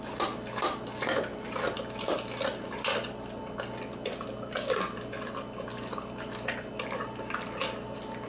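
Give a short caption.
An XL American Bully eating raw ground meat from a stainless steel bowl: wet licking and chewing.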